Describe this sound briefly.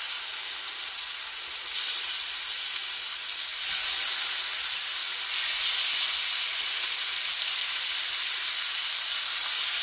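Seasoned walleye fillets sizzling in hot butter and avocado oil in a cast iron skillet.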